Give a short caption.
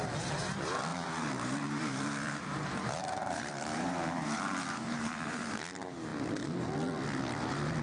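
Motocross bike engines racing on a dirt track, revving up and falling back again and again as the riders accelerate and shift.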